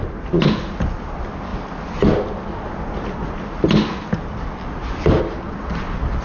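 Hinged seat of a Honda Super Cub 110 Pro being lifted and shut by hand, clunking down onto its newly fitted seat-fixing bracket: about five sharp knocks a second or two apart.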